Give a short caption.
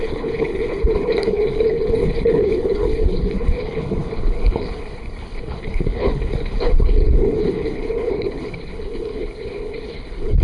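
Water sloshing and gurgling against a camera held underwater, heard muffled.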